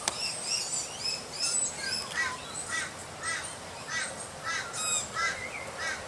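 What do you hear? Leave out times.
Young Australian magpie calling.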